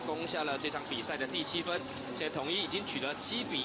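A man talking, quieter than the speech around it.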